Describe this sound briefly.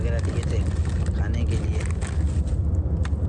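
Car cabin on the move.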